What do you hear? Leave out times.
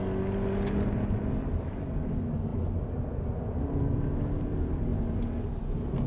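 Stock Toyota GT86's 2.0-litre FA20 flat-four engine heard from inside the cabin under hard track driving, rising in pitch through the revs and stepping down at each gear change.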